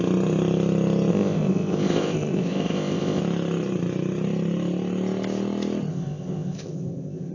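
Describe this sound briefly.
The engine of another motorcycle running nearby.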